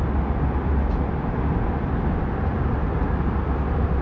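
Steady cabin noise of an Airbus A320-family jet in flight: an even rush of air and engine sound, heaviest in the low end.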